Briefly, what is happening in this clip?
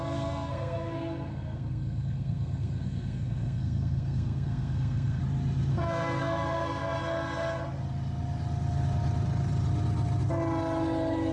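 A fouled Nathan K5HL five-chime horn on a CSX ES44AH locomotive sounds a brief note.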